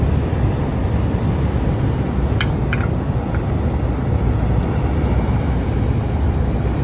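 Steady low background rumble, with one sharp click about two seconds in and two fainter clicks just after.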